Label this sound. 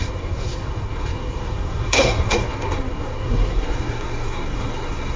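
elevator door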